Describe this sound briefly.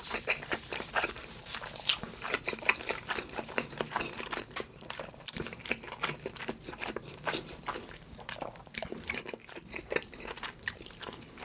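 Close-miked eating: wet chewing and mouth clicks of a person eating Spam and black bean instant noodles.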